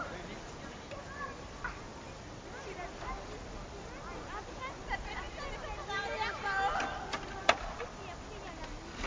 Bonneval-sur-Arc, France - Bonneval in the winter
Bonneval sur Arc in the Winter, snow field at 6pm, children playing and sledging
by F Fayard - PostProdChahut
Sound Device 633, MS Neuman KM 140-KM120
France métropolitaine, France, 10 February 2016, 18:00